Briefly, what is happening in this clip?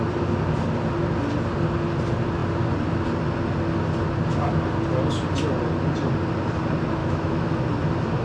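Desk circulator fan running, a steady rushing of air close by.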